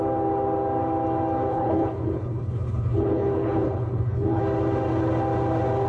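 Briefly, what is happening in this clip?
A CSX freight train's locomotive horn sounds a chord in several blasts, the last one held long, over the low rumble of its GE diesel locomotives as they approach.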